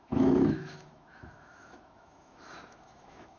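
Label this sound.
tool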